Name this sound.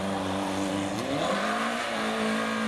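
car engine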